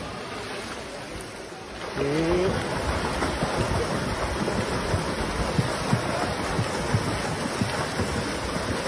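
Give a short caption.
Splashing of several swimmers racing freestyle in a pool: a steady wash of churning water with irregular slaps from arm strokes and kicks.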